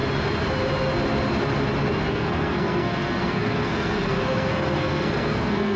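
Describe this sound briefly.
Steady rushing engine and airflow noise inside the cockpit of an F-16 Fighting Falcon in flight, with a thin, steady high whine over it.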